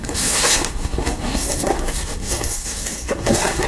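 A vinyl record being slid into a white paper inner sleeve: papery rustling and sliding in several short strokes, with a few sharper taps near the end.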